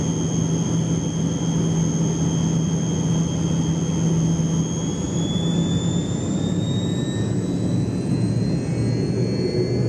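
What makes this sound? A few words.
jet engine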